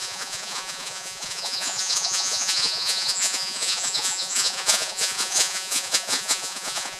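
Running footsteps of trail runners passing, a quick irregular patter of light strikes that grows busier in the second half. A small bird sings a rapid series of high chirps from about one and a half to four and a half seconds in.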